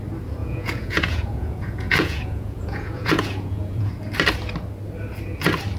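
Kitchen knife slicing bell pepper on a plate, with a sharp tap each time the blade meets the plate, about once a second.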